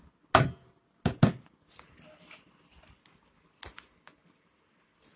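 Knocks and clunks on a steel bowl as it is handled: three loud knocks in the first second and a half, lighter taps after, and one more sharp knock near four seconds.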